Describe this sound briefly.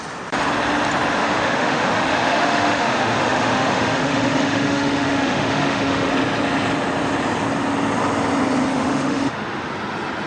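Diesel engines of semi-trucks pulling trailers at low speed, a steady engine drone with tyre and road noise.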